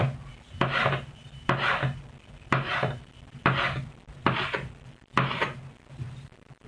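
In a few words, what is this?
knife chopping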